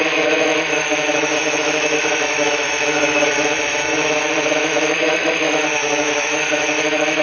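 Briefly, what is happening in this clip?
Motors and propellers of a 10-inch freestyle FPV quadcopter whirring in flight. It is a steady, high whine whose pitch wavers up and down slightly as the throttle changes.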